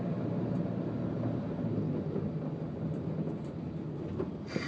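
Vehicle running slowly over a wet road, heard from inside: a steady low engine hum with tyre noise, and a brief sharp noise near the end.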